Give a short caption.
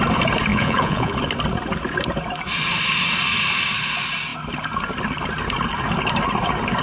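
Scuba diver breathing through a regulator.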